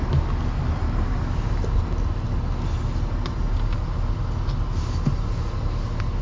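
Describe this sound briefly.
Small boat's two-stroke outboard motor running steadily under way, with wind and water noise.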